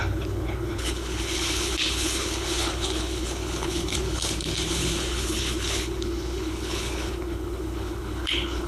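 Soft rustling and handling of a diaper and wipes during a baby's diaper change, with two sharp clicks, one early and one near the end, over a steady low hum. A brief baby coo just before the end.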